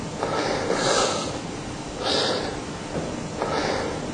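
Heavy breathing: a noisy, forceful breath about every second and a half, in and out.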